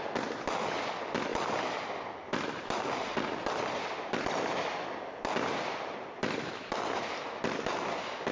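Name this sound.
fireworks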